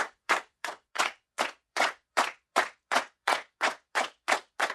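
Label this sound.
clapping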